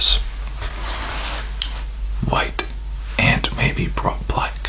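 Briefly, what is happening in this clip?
A man whispering close to the microphone in short phrases.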